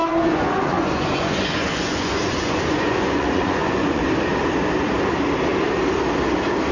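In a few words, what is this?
freight train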